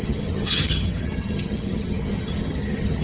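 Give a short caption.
A metal spoon clinks against a ceramic bowl of curry while curry is scooped out.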